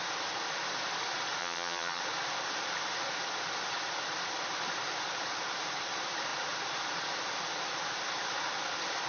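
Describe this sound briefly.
Fast-flowing river water rushing over shallow rapids, a steady, unbroken rush of water noise.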